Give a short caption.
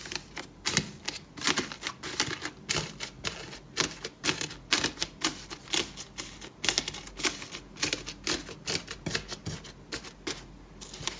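Hands pressing and kneading thick pink slime full of small white beads, giving a dense, rapid crackle of clicks and pops.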